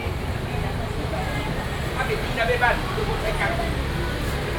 Wenchang St., East Dist., Chiayi City - walking in the Street
Walk through the traditional market, Traffic sound